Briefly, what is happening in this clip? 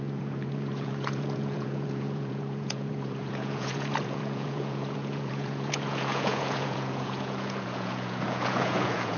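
A motorboat's engine drones in a steady tone.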